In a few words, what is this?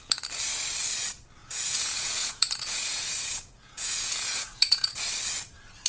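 aerosol spray can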